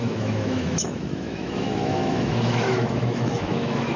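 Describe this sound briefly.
Engine drone and road noise heard from inside a moving vehicle. A strong low hum fades in and out a couple of times over a steady rush of traffic and wind.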